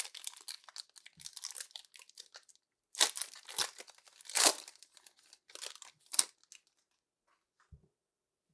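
Crinkling and rustling of trading cards and a card pack's wrapper being handled and flicked through, a string of short rustles and clicks for about seven seconds. It goes quiet, then there is one soft knock near the end.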